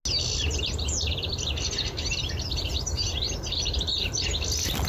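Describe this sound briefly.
Small songbirds chirping and calling: many short, quick high chirps, one after another, over a low rumble.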